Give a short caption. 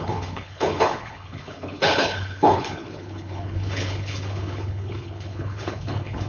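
Intermittent clinking and clattering of metal pots and dishes.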